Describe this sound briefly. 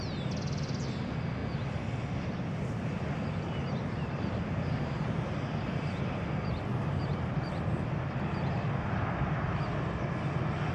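Distant steam-hauled train, with Baldwin locomotive No. 820 at its head, rolling across a steel viaduct: a steady low rumble.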